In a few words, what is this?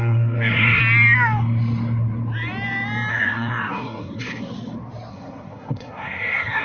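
cat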